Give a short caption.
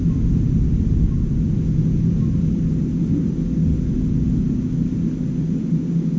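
Steady low mechanical hum with several constant tones and a rumble underneath.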